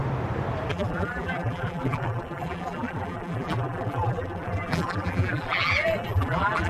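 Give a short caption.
Voices of people talking and calling out across an open park lawn.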